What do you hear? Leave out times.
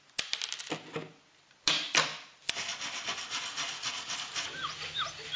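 Hand tools scraping and filing printed PLA plastic to clean it up: a run of short, sharp scrapes.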